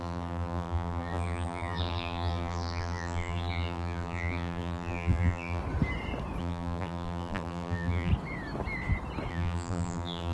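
Several small songbirds singing, a busy run of short, varied chirps and trills, over a steady low outdoor background noise with a few faint soft knocks of footsteps.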